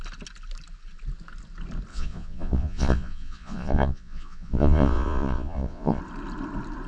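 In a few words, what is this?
water splashing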